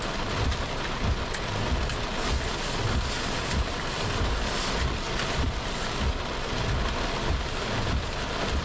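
Heavy rain drumming on a car's roof and windshield, heard from inside the cabin: a dense, steady hiss over a constant low rumble, with a few sharp drop ticks.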